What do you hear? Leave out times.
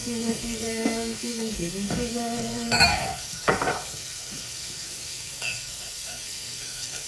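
Beyond Meat plant-based burger patties sizzling steadily in grapeseed oil in a hot frying pan. Several sharp clinks and knocks of utensils and seasoning containers against the pan and counter.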